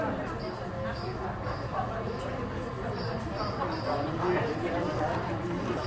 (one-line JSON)
{"title": "Brasília, DF, Brasil - 6º Encontro Arteduca", "date": "2012-07-26 09:00:00", "description": "Encontro acadêmico do Arteduca/UnB", "latitude": "-15.81", "longitude": "-47.90", "altitude": "1112", "timezone": "America/Sao_Paulo"}